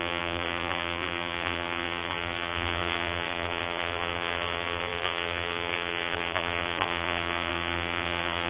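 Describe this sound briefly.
Soft rain falling: a steady hiss with scattered ticks of single drops, over a faint steady electrical hum.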